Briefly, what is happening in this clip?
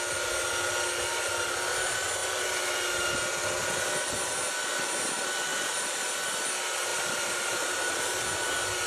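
Handheld electric belt sander running with a steady whine as it sands the epoxy fairing coat flush on a fiberglass boat transom.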